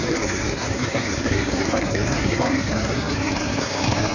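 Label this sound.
cow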